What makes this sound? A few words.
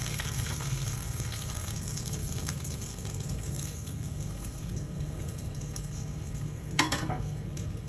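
frying fish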